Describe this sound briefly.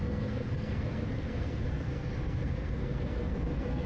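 Street traffic.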